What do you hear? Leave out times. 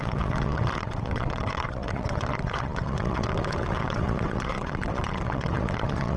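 Motorcycle engine running steadily.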